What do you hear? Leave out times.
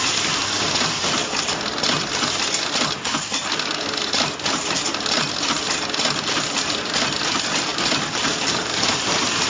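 Horizontal flow wrapping machine running steadily: a continuous mechanical clatter with dense metallic clicking and a low hum that comes and goes.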